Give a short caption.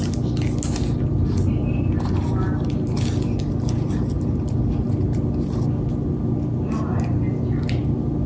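Plastic bag of modelling clay being handled and pulled open.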